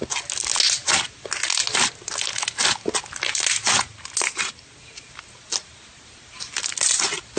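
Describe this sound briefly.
Thick slime being pressed and squeezed by hand, giving off dense runs of crackling, crinkling pops. The crackling comes in bursts.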